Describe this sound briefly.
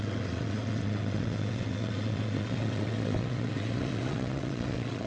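Honda CB500X's parallel-twin engine running steadily while riding, under a wash of wind and road noise.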